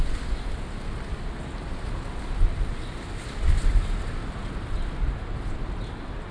Ln., Changhe St., North Dist., Hsinchu City - In the alley
In the alley, wind and Leaves, Bird, The distance fighter flew through, Binaural recordings, Sony PCM D100+ Soundman OKM II